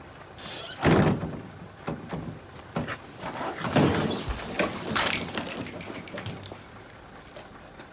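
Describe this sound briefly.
Knocks and rattles of a tram's folding doors.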